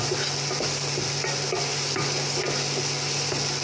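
Wooden spatula stirring chopped amla (Indian gooseberry) in hot sesame oil in a nonstick kadai, with irregular taps and scrapes a few times a second over a faint sizzle. A steady low hum runs under it.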